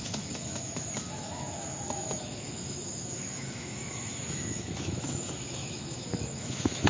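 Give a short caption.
Insects in a rice paddy chirping in a steady high-pitched drone.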